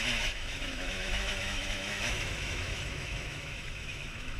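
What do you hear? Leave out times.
1989 Yamaha YZ125 single-cylinder two-stroke engine ridden hard off-road, heard close from on board the bike. Its revs repeatedly climb and drop as the rider accelerates and changes gear.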